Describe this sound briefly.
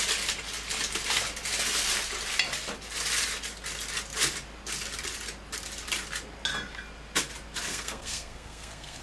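Aluminium foil crinkling and crackling as it is pressed and crimped by hand over the rim of a steel cooking pot, sealing it in place of a lid that does not close properly. Scattered clicks of foil against the metal rim.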